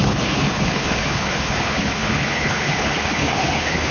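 Heavy truck engine idling: a steady low engine note under a loud, even hiss.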